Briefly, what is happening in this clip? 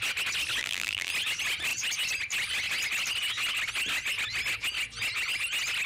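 Yellow-vented bulbuls (trucukan) chattering noisily: a loud, unbroken jumble of many overlapping high chirps from several birds at once. It is a lure call played to draw wild birds down.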